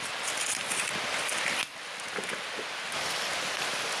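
Steady hissing with scattered crackles and clicks, with light crinkling of a small foil wrapper in the first second or so. The level drops suddenly a little under two seconds in, and the hiss goes on more quietly with a few crackles, like a fire burning under a simmering soup pot.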